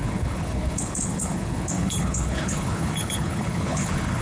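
Small birds calling with short, high chirps every fraction of a second, a few of them brief clear whistles, over a steady low rumble.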